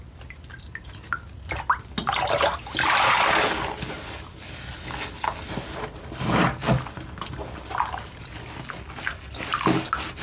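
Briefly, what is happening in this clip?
Large wet sponge being rubbed with a bar of Play-Doh soap and squeezed in a sink of shallow water: wet squishing, splashing and dripping in irregular bursts.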